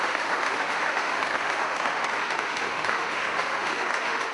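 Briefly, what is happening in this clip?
Audience applauding.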